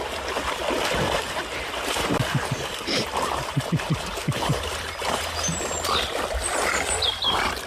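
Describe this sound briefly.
River water splashing and sloshing as two dogs swim.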